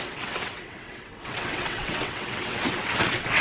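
Black plastic bin bag crinkling and rustling as heavy velvet curtains are pulled and shifted inside it, easing off briefly about half a second in before carrying on.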